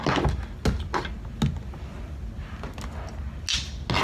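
Tarot cards being handled, making a scattered series of sharp taps and clicks: several in the first second and a half, then a louder one near the end.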